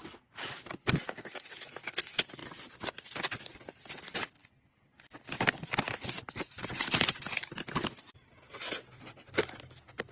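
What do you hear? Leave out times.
Hands opening a small cardboard box and unpacking a plastic wireless mouse: irregular rustling and scraping in short bursts, with scattered sharp clicks.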